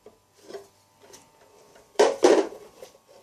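Hard objects being handled and set down: scattered clunks and scraping, with two loud knocks close together about two seconds in.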